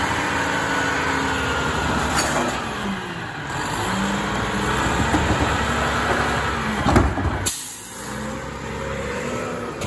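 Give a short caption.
Automated side-loading recycling truck working its hydraulic arm to grab, lift and dump a wheeled cart: the engine and hydraulics rise and fall in pitch, with several clanks as the cart is handled.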